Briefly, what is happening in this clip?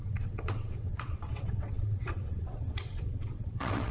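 Small screwdriver backing screws out of the plastic housing of a pressure washer trigger gun: scattered small clicks and taps of metal tool on screw and plastic.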